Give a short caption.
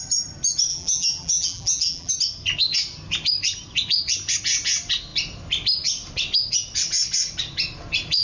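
A caged songbird singing loudly without a break.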